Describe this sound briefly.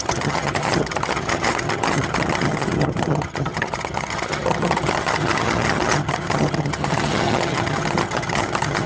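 Bicycle rolling over a wooden plank deck, heard from a handlebar-mounted camera: a dense, continuous rattling and ticking of the bike and mount, with wind on the microphone.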